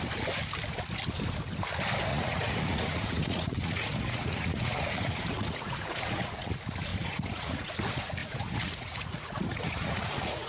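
Wind buffeting the microphone in gusts, over the wash of sea waves against a small outrigger fishing boat.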